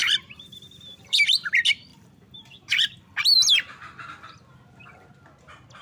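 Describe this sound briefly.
Oriental magpie-robin (kacer) singing.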